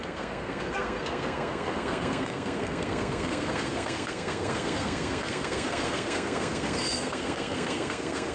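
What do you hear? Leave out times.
St. Louis Car Company R42 subway train running in on an elevated steel structure.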